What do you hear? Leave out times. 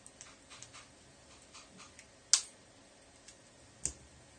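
Light ticks and clicks of a small screwdriver working the screws of a chainsaw carburettor's lower (fuel pump) cover as it is taken off.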